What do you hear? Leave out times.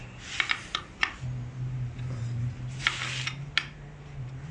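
Small metal parts clinking and tapping as a Toyota 2C diesel's VE-type fuel injection pump is reassembled by hand: irregular sharp clicks, some in quick runs, with metal knocking on the pump's cast body.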